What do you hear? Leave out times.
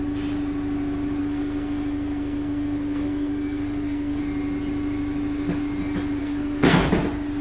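Freightliner Cascadia semi-truck running.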